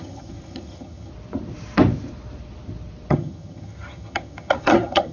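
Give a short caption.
Scattered light clicks and taps of hands handling small metal parts and tools on a workbench: a wire connector held in alligator clips on a wooden block, and a soldering iron.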